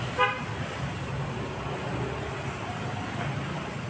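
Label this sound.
vehicle horn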